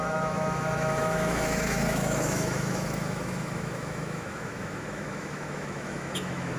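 Roadside motor traffic: a motorbike passes close about two seconds in, then fades, over a steady low hum of engines, and the next vehicle approaches near the end.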